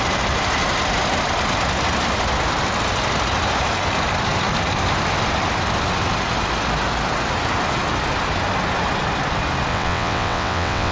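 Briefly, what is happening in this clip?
Steady motor-vehicle noise.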